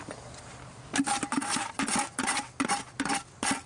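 Steel trowel scraping and tapping wet mortar into brick joints: after a quiet first second, a quick run of short scrapes and clicks, about three or four a second.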